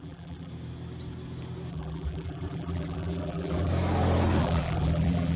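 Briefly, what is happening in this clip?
A motor vehicle's engine passing by.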